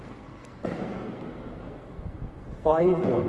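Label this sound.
handball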